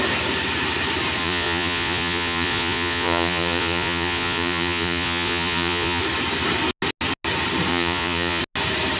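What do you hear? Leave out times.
Large sawmill band saw running and ripping Merbau hardwood planks.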